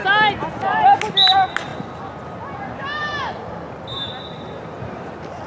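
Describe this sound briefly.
Shouts and calls from players and sideline spectators at a youth soccer match.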